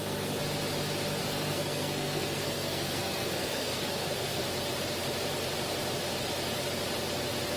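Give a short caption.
Grumman American AA-1B Yankee's Lycoming O-235 four-cylinder engine and propeller running steadily on a landing approach, heard inside the cockpit.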